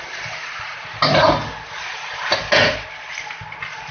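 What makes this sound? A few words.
wok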